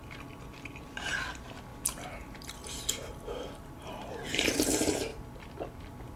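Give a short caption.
Close-miked eating sounds: a wooden spoon and chopsticks clicking and scraping against a black bowl.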